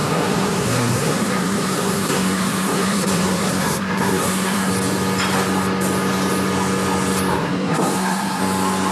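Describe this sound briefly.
Compressed-air spray gun hissing steadily as it sprays a clear finish coat, with a steady low hum under it. The hiss cuts out briefly a few times as the trigger is released, and there are a few light clicks.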